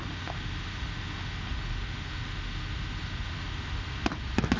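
Aerial fireworks shells bursting: a couple of bangs just after the start and a quick cluster of three near the end, over a steady low rumble.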